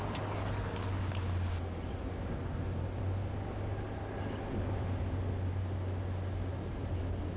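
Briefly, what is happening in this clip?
Pond aerators running: a steady low electric motor hum with a wash of splashing water.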